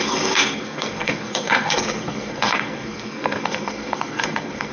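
Irregular sharp plastic clicks and taps from a hand-held RC transmitter's plastic case being handled and its battery door taken off, the loudest click about half a second in.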